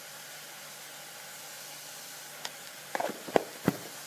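Chopped onion and green chilli frying gently in oil in a kadai, a steady soft sizzle. Between about two and three and a half seconds in come a few light clicks and knocks as half a teaspoon of turmeric powder is added to the pan.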